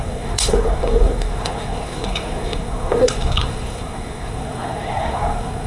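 Knife tip prying apart the plastic shell of a wireless-earbud charging case: a sharp plastic click about half a second in, then a few smaller clicks and scrapes about three seconds in.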